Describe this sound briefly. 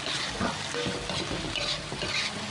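Spice paste sizzling in a wok while a metal spatula stirs and scrapes it, with many short scraping strokes and a few brief metallic rings from the pan.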